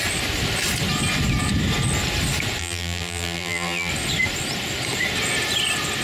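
Birds chirping, short scattered chirps over quiet outdoor ambience, with a faint low rumble and a light tick about a second in.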